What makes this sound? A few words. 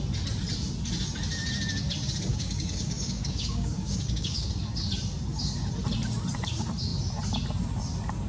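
birds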